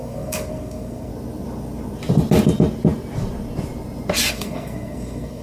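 A spoon knocking and scraping against a mixing bowl while scooping muffin batter, with a quick run of about five knocks midway and a short scrape a little later.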